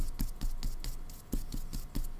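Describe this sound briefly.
Flat paintbrush scratching and dabbing acrylic paint onto paper in short, irregular strokes, heard as a rapid scatter of small scratches and ticks.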